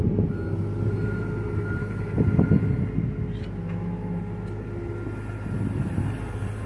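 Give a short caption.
John Deere compact excavator's diesel engine running steadily as the machine works.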